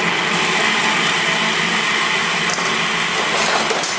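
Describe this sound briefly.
Food processor running steadily at full speed, its blade churning soaked cashews with agave nectar and vanilla into a thick frosting paste.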